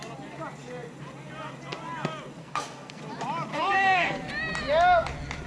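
A single sharp crack of a bat hitting a softball, followed by loud, excited shouting from several high young voices.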